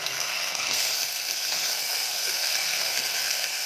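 Chopped tomatoes and fried onions sizzling steadily in hot oil in an aluminium pressure cooker, stirred with a perforated steel skimmer scraping against the pot.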